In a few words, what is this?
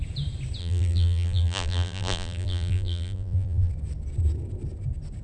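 bird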